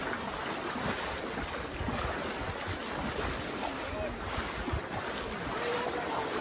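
A large crowd wading and splashing through shallow muddy water while plunging bamboo basket traps and nets, with scattered voices calling and some wind on the microphone.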